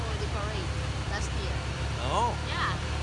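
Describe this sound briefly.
Side-by-side UTV engines running as the vehicles drive slowly past.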